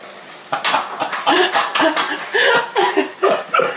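A person laughing in a string of short bursts, starting about a second in.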